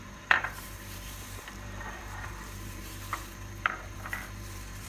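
A few short clinks and knocks of glass bowls being handled on a stone countertop, the sharpest about half a second in, over a steady low hum.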